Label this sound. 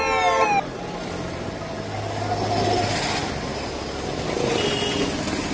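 vehicle horn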